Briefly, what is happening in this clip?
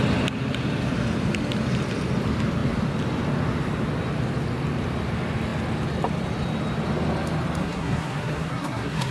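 Claas Jaguar 970 forage harvester's MAN V8 engine running under load while it chops sorghum, a steady heavy drone with several layered engine tones, mixed with the tractor pulling the trailer alongside. It gets gradually fainter as the machines move away.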